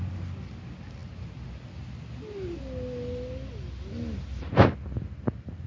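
A baby's soft wordless vocalising, a sliding, then held and wavering note lasting about two seconds. It is followed by a single sharp knock, louder than the voice, and a few light clicks.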